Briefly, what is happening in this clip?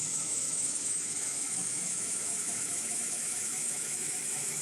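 Toilet paper and kitchen towel making machine (CIL-SP-C) running with a steady mechanical hum.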